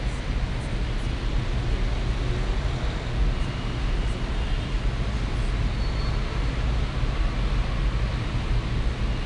Sao Paulo, balcony 12th floor of Blue Tree Towers hotel near Av. Paulista
- Bela Vista, São Paulo, Brazil